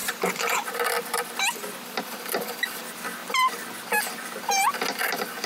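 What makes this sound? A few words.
small animal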